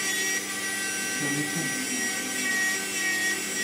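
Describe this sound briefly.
Veterinary dental grinder handpiece running with a thin, high-pitched motor whine while grinding down a rabbit's overgrown cheek-tooth points.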